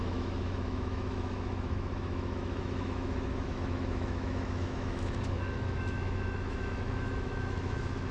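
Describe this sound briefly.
Approaching locomotive: a steady low rumble growing slightly louder.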